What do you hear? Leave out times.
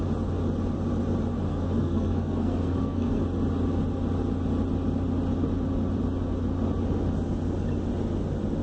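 Hydraulic excavator's diesel engine running steadily with a constant low hum, heard from inside the operator's cab as the machine works.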